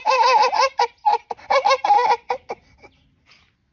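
High-pitched giggling laughter in quick wavering bursts that breaks into short choppy bursts and stops about three seconds in.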